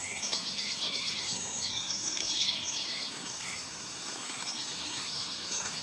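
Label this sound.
songbird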